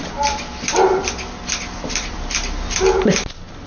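Scissors snipping through the black tulle netting of a skirt to shorten its hem: a quick, irregular run of snips that stops shortly before the end, with a faint voice now and then.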